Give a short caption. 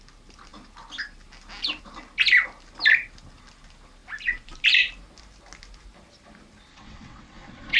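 Budgerigar chirping: about a dozen short, high calls, scattered irregularly with gaps between them.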